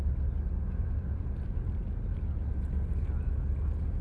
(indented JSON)
{
  "title": "Huangpu River, Shanghai - Ship",
  "date": "2013-11-29 13:45:00",
  "description": "Standing beside the river, And from the sound of the river boat, Binaural recording, Zoom H6+ Soundman OKM II",
  "latitude": "31.20",
  "longitude": "121.49",
  "altitude": "8",
  "timezone": "Asia/Shanghai"
}